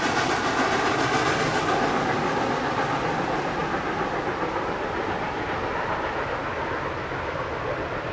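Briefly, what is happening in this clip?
Steam whistle of the Reading & Northern #425 steam locomotive sounding, with a high steam hiss.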